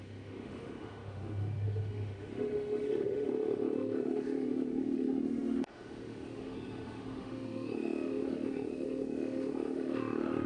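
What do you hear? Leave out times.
Vehicle engine running steadily while driving a rough offroad track, with some rattling.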